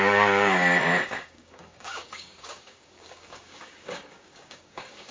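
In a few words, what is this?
desoldering gun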